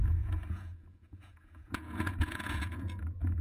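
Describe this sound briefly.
Riding noise picked up by a GoPro Hero 2 on a moving road bike's seat post: a low rumble of wind and road vibration with scattered light ticks.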